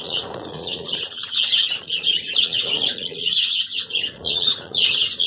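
A flock of budgerigars chattering and chirping without a break, with wings flapping as birds move on and off a hand.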